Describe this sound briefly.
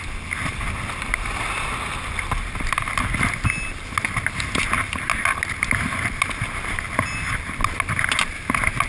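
Skis hissing as they slide over packed snow.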